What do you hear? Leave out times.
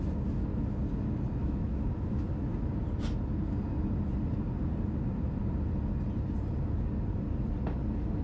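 Steady low rumble inside the cabin of an Airbus A319 in flight: engine and airflow noise heard from a window seat over the wing, with a few faint clicks now and then.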